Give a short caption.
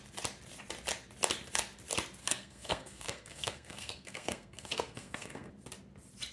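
A tarot deck being shuffled by hand.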